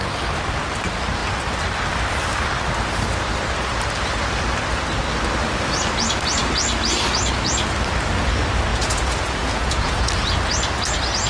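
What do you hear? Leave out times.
Steady rain falling on a pond's surface, an even hiss. Small birds chirp over it in short quick runs.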